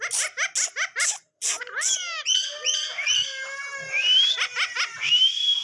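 Indian ringneck parakeet calling: a quick run of short, sharp squawks for about the first second and a half, then a denser stretch of chattering calls and whistles that slide in pitch.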